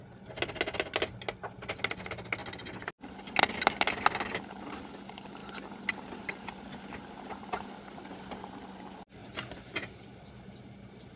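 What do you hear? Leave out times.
Jiló fritters frying in hot oil in a metal pot.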